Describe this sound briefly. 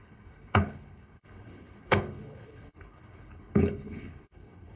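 Ceramic plates and bowls set down one after another on a wooden tabletop.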